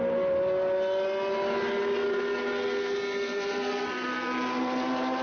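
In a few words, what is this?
race car engine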